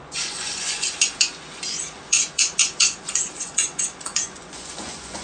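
A utensil clicking and scraping against a ceramic bowl as beaten egg is scraped out into a frying pan: a quick run of sharp taps, thickest in the middle.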